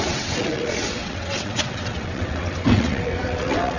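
A few sharp clicks of plastic being handled, as the air-filter box on a Suzuki's engine is opened, over a low steady hiss.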